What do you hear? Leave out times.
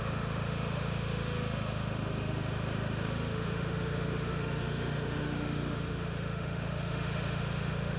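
Lawn tractor engine running steadily as the tractor is driven through brush and mud.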